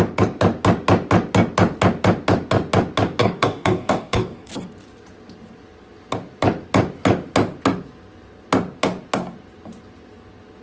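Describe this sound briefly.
A mallet striking the handle of a carving gouge, driving it into a birch log to hollow out a bowl.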